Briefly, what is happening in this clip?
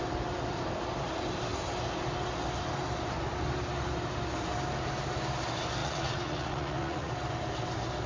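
Claas Jaguar 950 self-propelled forage harvester running as it chops maize: a steady machine drone with a held whine. A tractor pulling a silage trailer runs alongside it.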